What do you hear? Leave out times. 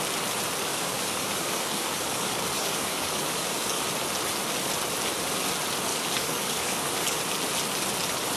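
Heavy rain falling steadily on a wet surface: an even hiss flecked with scattered small drop splashes.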